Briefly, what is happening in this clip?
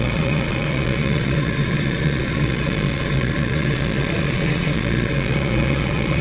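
Turner T-40 light aircraft's piston engine and propeller running steadily in flight, an even drone with a constant low tone, heard from inside the closed cockpit.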